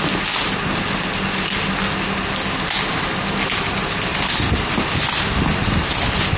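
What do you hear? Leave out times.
Loose clear plastic wrap crinkling and crackling as it is pulled and peeled off a cardboard box, with a few louder, sharper crackles at irregular moments.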